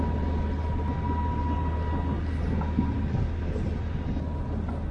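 Sailboat's inboard engine running steadily while the boat cruises under motor: a low drone with a thin ringing tone over it, and a steady wash of wind and water. The ringing tone fades out a little under halfway through.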